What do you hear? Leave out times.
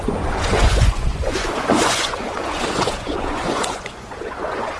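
Rushing of a shallow, fast creek with gusts of wind rumbling on the microphone and uneven rubbing as a spinning reel is cranked to bring in a hooked fish.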